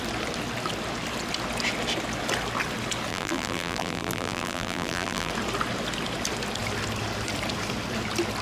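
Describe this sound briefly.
Running water trickling steadily through a rock-lined pond, with scattered small splashes and drips as children move in the water.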